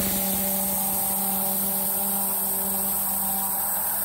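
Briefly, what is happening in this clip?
A 10 GPM, 3,500 PSI cold-water pressure washer running steadily, its high-pressure spray hissing against concrete.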